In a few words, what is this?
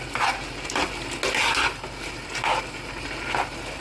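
stirring spoon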